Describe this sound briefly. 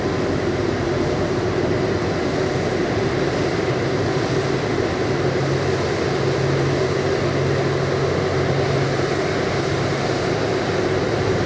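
Airbus A330-300 jet engines at taxi power.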